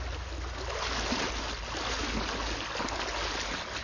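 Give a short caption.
River water running over a shallow gravel riffle, a steady rush.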